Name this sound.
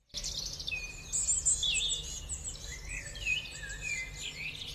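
birds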